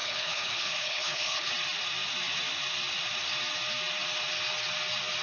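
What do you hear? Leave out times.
CNC router spindle running with an end mill cutting a pocket in 19 mm MDF.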